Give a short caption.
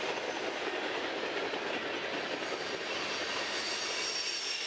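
Norfolk Southern diesel locomotives' air horn sounding a series of blasts.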